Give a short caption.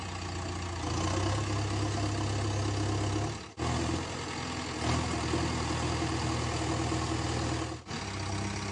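Tractor engine sound running steadily in several short stretches, each cut off abruptly.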